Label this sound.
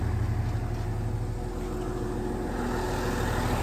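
excavator engine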